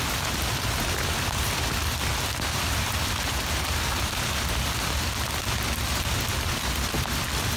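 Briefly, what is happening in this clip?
Steady rain falling on leaves and the forest floor: a constant hiss with scattered sharp ticks of single drops.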